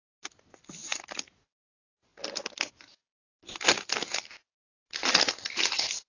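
A clear plastic bag crinkling as it is handled, in four crackly bursts of about a second each.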